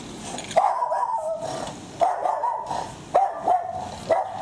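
A puggle barking five times in a row, the first two barks drawn out for most of a second at a held pitch and the last three shorter.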